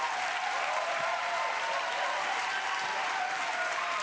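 Studio audience applauding steadily, with cheering voices mixed into the clapping.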